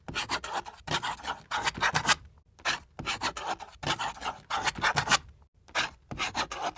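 Pencil drawing on paper: quick scratchy strokes in clusters of several at a time, broken by short pauses.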